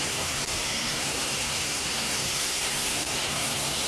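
Chopped vegetables and ginger sizzling faintly in oil in a frying pan.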